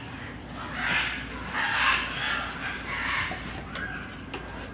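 Bicycle freewheel-type ratchet turned back and forth by hand, its pawls clicking in several short, rapid runs as it slips in the freewheeling direction.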